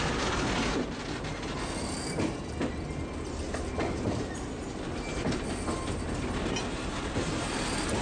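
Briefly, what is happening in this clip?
Passenger cars of the Cuyahoga Valley Scenic Railroad train rolling past: a steady rumble of steel wheels on rail, with sharp clicks over the rail joints and short high squeals from the wheels.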